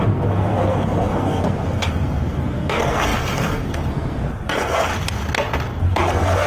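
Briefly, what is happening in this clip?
Skateboard rolling on asphalt with a steady rumble.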